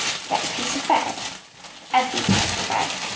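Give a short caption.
A girl's voice, vocalizing without clear words in two stretches.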